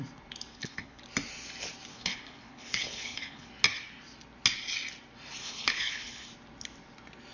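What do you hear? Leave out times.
Metal chopsticks clicking and tapping against plates at irregular intervals.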